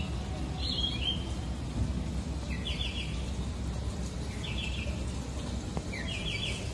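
About five short bird chirps, each a quick cluster of high notes, come a second or two apart over a steady low background hum.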